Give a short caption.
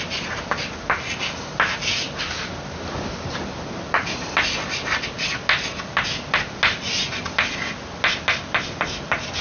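Chalk writing on a chalkboard: faint, irregular taps and clicks as the chalk strikes the board, with a few short scratchy strokes.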